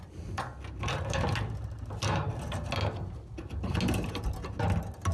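Metal clicks, knocks and scraping as the main burner gas-line fitting at the base of a gas water heater is worked loose by hand. About six sharp clicks come at irregular intervals, the loudest near the end.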